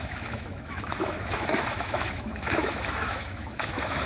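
Trapped fish thrashing at the surface inside a staked enclosure net, making a run of irregular, sharp splashes about a second apart.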